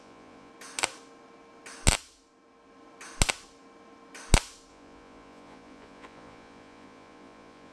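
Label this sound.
MIG welder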